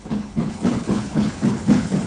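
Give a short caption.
Steam tank locomotive working a freight train.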